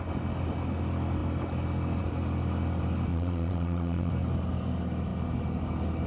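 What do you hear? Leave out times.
A road vehicle's engine and road noise heard from on board as it drives, a steady low drone.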